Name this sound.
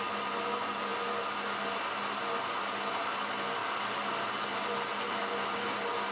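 stand mixer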